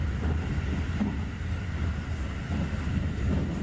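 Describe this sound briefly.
Running noise inside a Keikyu commuter train car at speed: a steady rumble of wheels on rails.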